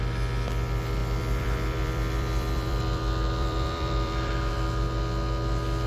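LG UP970 4K Blu-ray player's disc drive running a disc at high speed with a steady vibrating drone. The hum comes from resonance in the thin plastic drive mechanism, caused by the disc's heavy label printing sitting off-centre.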